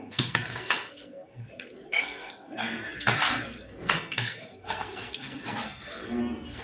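A metal spoon clinking and scraping against a metal plate during a meal, in a string of irregular short clinks.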